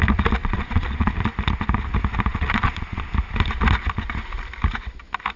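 Mountain bike descending fast over a rough, rocky dirt trail: a dense, uneven run of knocks and rattles as the tyres and frame hit stones and roots, thinning out a little near the end.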